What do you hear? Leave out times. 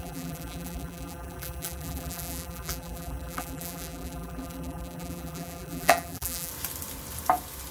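Oil sizzling steadily as kebabs and koftas shallow-fry in a frying pan, with a few sharp clicks and knocks of spatulas against the pan.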